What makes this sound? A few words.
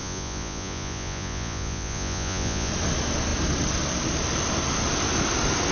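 wind noise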